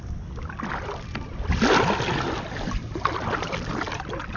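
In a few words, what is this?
kayak paddle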